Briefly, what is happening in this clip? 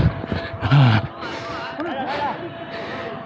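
Players' voices calling out on a football pitch.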